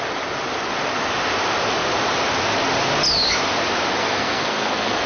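Floodwater rushing and sloshing steadily as a van drives through it and a man wades, with a low engine hum underneath. A short, high, falling squeak about three seconds in.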